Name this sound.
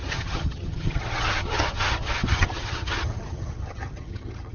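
paper towel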